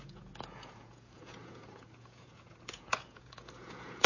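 Plastic packaging crinkling, with a few short clicks as plastic ties holding a doll in its box tray are cut with nippers; the sharpest click comes near the end.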